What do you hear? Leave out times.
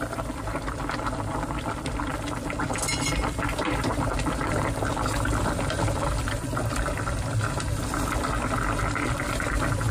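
Broth with sliced onion and chili peppers bubbling steadily in an aluminium pot, with several sharp clinks of a metal ladle against the pot as it is stirred.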